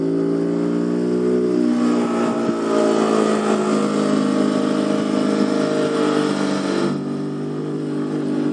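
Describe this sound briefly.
Zontes G1 125's single-cylinder four-stroke engine running under way, its pitch sinking as the throttle eases and climbing again as it pulls.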